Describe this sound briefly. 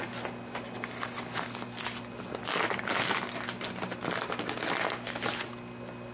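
Plastic parts bag crinkling in irregular bursts with small sharp clicks as small parts are handled, over a faint steady low hum.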